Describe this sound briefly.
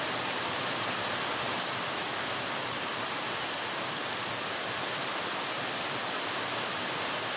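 Heavy rain pouring down, a steady dense hiss.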